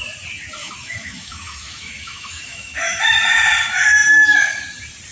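A rooster crowing once, a call of about a second and a half starting about three seconds in, over faint small-bird chirps.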